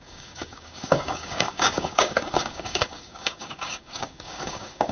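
Cardboard perfume box and its inner cardboard insert being handled with gloved hands: a run of scrapes, rustles and sharp taps, busiest from about one to three seconds in, the sharpest about two seconds in, with another tap near the end.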